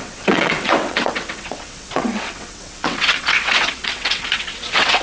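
Scattered rustling, crinkling and light taps from a person moving about a room and handling things. The noises come as irregular short clicks, with a dense cluster in the second half.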